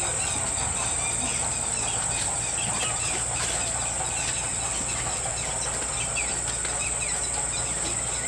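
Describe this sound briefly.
Steady outdoor ambience of insects keeping up a constant high-pitched drone, with a few faint bird chirps scattered through.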